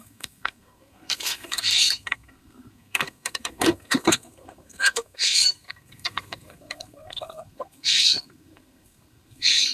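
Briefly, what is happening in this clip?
Handling noise from opening a wooden chicken nest box.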